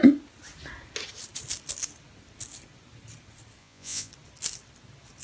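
Short scratchy rustles of a kitten and a hand scuffing on a fleece cat bed, a handful of brief scuffs, with one louder thump right at the start.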